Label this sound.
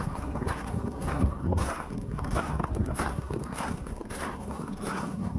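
footsteps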